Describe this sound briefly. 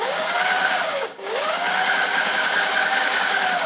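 Janome Sewist 725S electric sewing machine stitching in five runs with short pauses between them.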